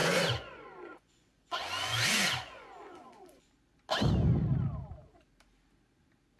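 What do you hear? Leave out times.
Clicks and rattles of the blower's plastic housing being handled and fitted together.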